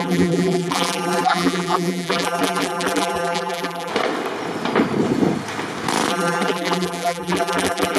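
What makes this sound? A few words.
firework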